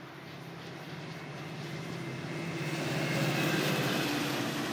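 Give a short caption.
Caltrain F40PH diesel locomotive hauling gallery passenger cars past at speed.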